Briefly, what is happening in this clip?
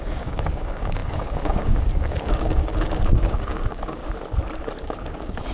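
Enduro mountain bike rattling down a loose, rocky trail: tyres rolling over stones and the bike knocking and clattering at each bump over a low rumble.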